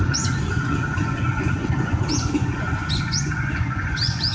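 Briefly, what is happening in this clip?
Birds chirping repeatedly in short, high notes over the steady low drone of a departing Kominato Railway KiHa 200 diesel railcar as it pulls away into the distance.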